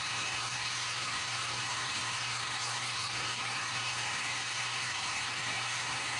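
Electric heat gun running steadily: an even rush of blown air over a low motor hum, as it is swept across an HDPE helmet shell to heat-resurface the plastic.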